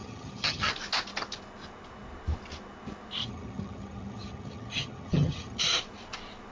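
A child's quick, panting breaths and footsteps while hurrying up a staircase, heard through a home security camera's microphone, with a heavier thud about five seconds in.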